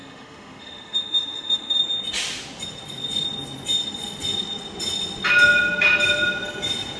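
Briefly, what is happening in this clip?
CAF Urbos 3 light rail tram rolling slowly round a tight curve into a stop, its wheels giving a steady high-pitched squeal over the rumble of the running gear.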